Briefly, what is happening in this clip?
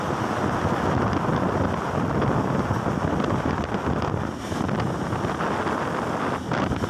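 Wind buffeting the microphone of a phone carried on a vehicle moving at road speed: a loud, steady rush of noise.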